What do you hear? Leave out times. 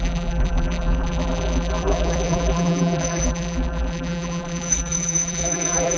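Steady low rumble.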